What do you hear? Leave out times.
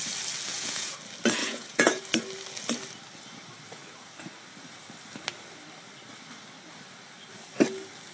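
Sliced onions frying in hot oil in a metal kadai.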